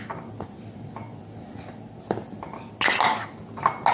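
Paneer cubes tipped from a crinkly plastic packet into a glass bowl: a few soft taps, then two louder rustling crinkles of the packet about three and four seconds in.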